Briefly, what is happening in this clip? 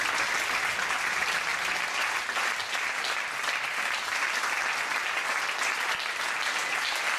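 Theatre audience applauding a curtain call.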